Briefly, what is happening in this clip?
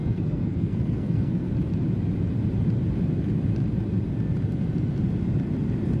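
Cabin noise of a Boeing 777-300ER climbing after takeoff: the steady low rumble of its GE90 engines and the airflow, heard through the cabin from a seat over the wing.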